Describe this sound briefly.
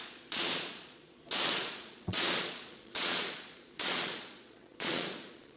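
High-voltage spark discharges, artificial lightning bolts striking from the machine to the ground.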